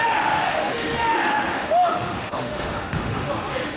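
A basketball bouncing on a hardwood gym floor a few times in the latter half, over crowd voices echoing in the gym.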